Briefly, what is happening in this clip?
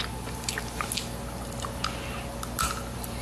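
Close-up chewing of a Peanut Butter Mega M&M's candy.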